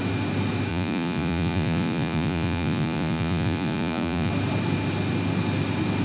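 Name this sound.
HVAC machinery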